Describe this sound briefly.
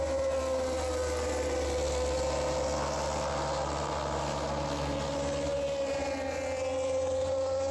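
Racing motorcycle engines running at high revs on the track: a loud, steady engine note that wavers slightly in pitch, with a low rumble underneath.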